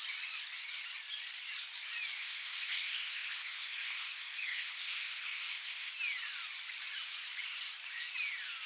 Sound effects > Animals
An recording of common starling. Edited in RX11.